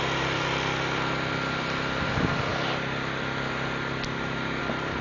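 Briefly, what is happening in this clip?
An engine running steadily at a constant speed, with a steady high whine over its hum.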